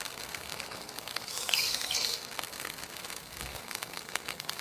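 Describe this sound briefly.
Steady hiss of spring rain falling through the trees and onto a wet boardwalk.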